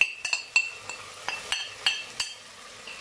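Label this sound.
spoon stirring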